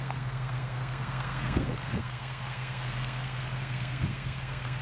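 Wind rushing over the microphone with a steady low hum underneath and a few faint knocks.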